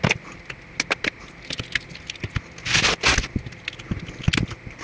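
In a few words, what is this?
wire handling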